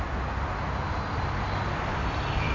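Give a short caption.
Steady outdoor rumble of road traffic.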